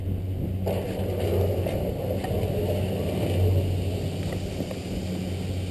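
Skis sliding and scraping over packed snow as the skier glides off a chairlift unloading ramp, with wind on a helmet-mounted camera; the sliding noise starts about half a second in. A steady low hum runs underneath.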